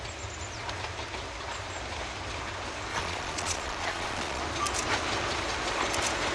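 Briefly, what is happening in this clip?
Narrow-gauge coal train hauled by a C2 steam locomotive passing.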